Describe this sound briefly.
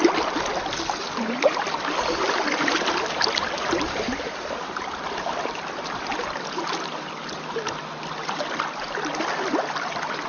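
River current rushing and burbling steadily past the angler standing at the water, a continuous wash flecked with small splashes.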